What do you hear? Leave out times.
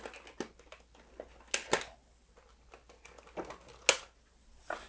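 Plastic and cardboard toy packaging rustling and crinkling as hands work inside the box.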